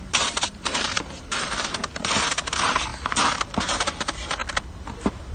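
Footsteps crunching in snow: a run of short, irregular crunches.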